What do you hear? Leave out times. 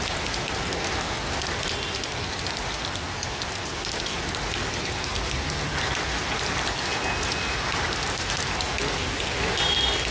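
Heavy rain falling steadily on pavement and parked cars, with many sharp clicks of nearby drops hitting.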